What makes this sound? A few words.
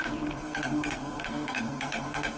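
milling machine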